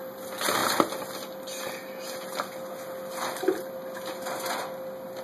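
Young squirrels scrambling about a wire-mesh cage: scattered scratching and rattling of claws on the mesh, busiest about half a second in.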